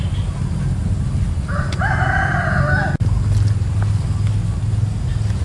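A rooster crowing once, about one and a half seconds in, a single call lasting a little over a second, over a low background rumble.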